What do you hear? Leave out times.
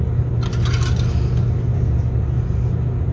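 Metal oil dipstick of a 2014 Subaru Impreza clicking and scraping against its tube as it is worked back in, hard to align, with light metallic clinks throughout over a steady low hum.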